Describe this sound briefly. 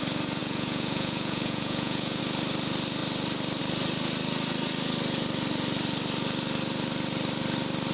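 A 1967 Wheel Horse Lawn Ranger's 6 hp Tecumseh single-cylinder engine running steadily under load, driving the STR-324 snowthrower as it throws snow.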